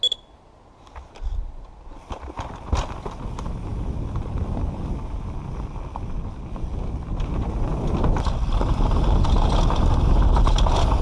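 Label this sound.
mountain bike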